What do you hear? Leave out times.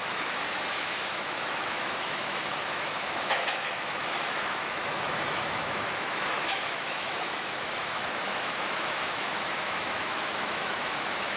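1995 International 4900 vacuum truck's suction system running, a loud, steady rushing hiss of air pulled through the open suction hose.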